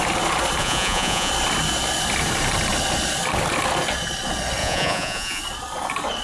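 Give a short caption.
Cordless drill turning a long spade bit through an RV roof, the motor running steadily.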